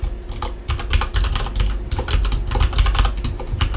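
Computer keyboard being typed on: a quick, uneven run of key clicks, several a second.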